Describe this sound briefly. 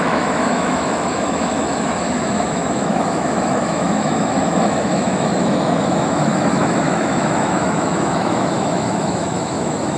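Tohoku Shinkansen high-speed trains passing along a distant elevated viaduct.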